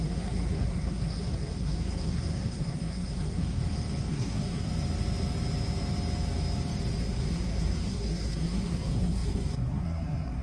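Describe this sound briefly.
Helicopter engine and rotor noise heard from inside the cockpit in steady cruise, a constant drone with a steady high whine.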